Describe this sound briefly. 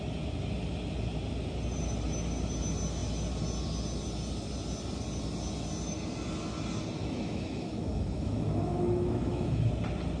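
Industrial shop machinery running with a steady noise.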